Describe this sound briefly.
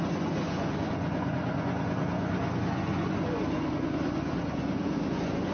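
Small open boat's motor running steadily at cruising speed, with the rushing wash of its wake churning at the stern.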